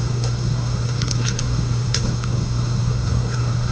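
A few faint, light clicks and taps of a steel Bommer double-acting spring hinge being handled in the fingers, the sharpest about two seconds in, over a steady low hum.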